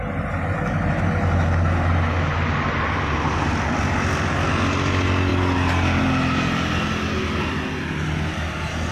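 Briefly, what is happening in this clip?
Cars passing close by on a road.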